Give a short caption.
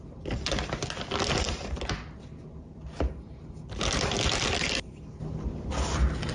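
Kitchen prep handling sounds.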